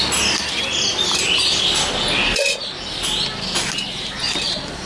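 Kitchen knife slicing a guava against a wooden cutting board: scattered sharp taps of the blade on the board, the loudest about two and a half seconds in, with birds chirping in the background.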